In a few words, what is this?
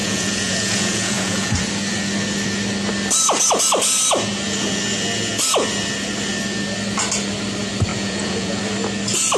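power drill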